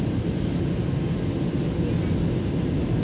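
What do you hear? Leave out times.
Steady low rumble of jet engine and airflow noise inside the passenger cabin of an Airbus A321 airliner during descent, even and unchanging throughout.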